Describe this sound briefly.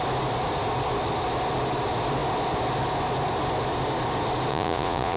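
Loud, steady rush of air inside a glider's cockpit during an aerotow, mixed with the even drone of the light tow plane's engine ahead.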